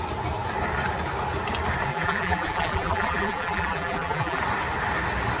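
OO gauge model train passing: a model Class 50 diesel locomotive hauling a rake of coaches runs by with a steady running sound that grows a little louder about half a second in.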